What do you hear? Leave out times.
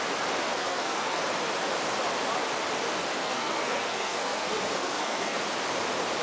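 Waterfall rushing steadily, with water cascading over smooth rock slabs.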